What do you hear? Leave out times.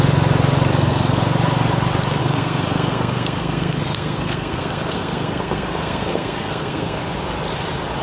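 A vehicle passes on the road.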